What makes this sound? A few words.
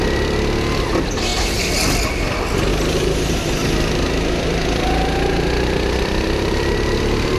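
go-kart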